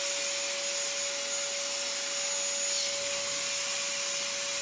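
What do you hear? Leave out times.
Wet/dry shop vacuum running with a steady whine, its hose worked along the base of a wall.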